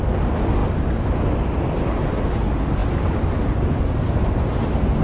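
Wind buffeting the microphone on a moving ferry, over a steady low rumble from the boat's engine and water rushing along the hull.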